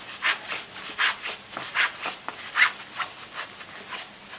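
Fabric strap rustling and scuffing as hands bunch it along a hollow tube turner to turn it right side out, in short irregular rubs, a few each second.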